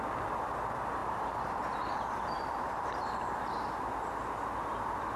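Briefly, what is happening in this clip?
Steady outdoor background noise.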